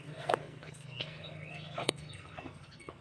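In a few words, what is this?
farm animals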